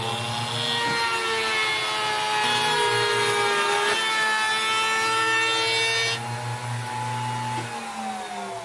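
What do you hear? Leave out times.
Table-mounted wood router running with a steady whine while its bit trims the edge of a 3/4-inch MDF panel, cleaning up an opening first cut with a jigsaw. Its pitch dips briefly several times as the bit takes more load.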